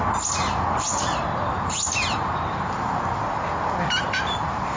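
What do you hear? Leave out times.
Short, high-pitched bird squawks.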